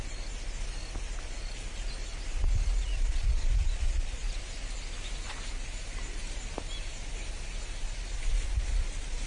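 Outdoor ambience: a low rumble of wind on the microphone that gusts up about two and a half seconds in and again near the end, with a few faint, short bird chirps.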